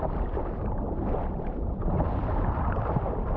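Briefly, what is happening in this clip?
Sea kayak on choppy sea: a steady, heavy rumble of wind on the microphone mixed with water sloshing against the hull.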